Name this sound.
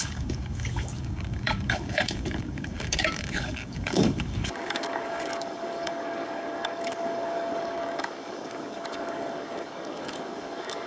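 water spray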